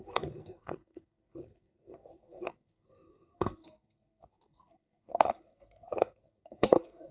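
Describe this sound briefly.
Close-miked chewing and crunching of food.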